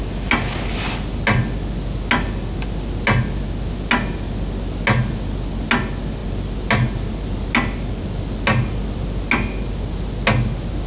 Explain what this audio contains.
Sound effects > Objects / House appliances
The sound of a longcase clock ticking recorded from inside the clock housing.
clock, grandfather, tick